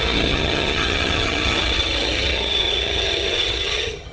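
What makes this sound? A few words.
wood lathe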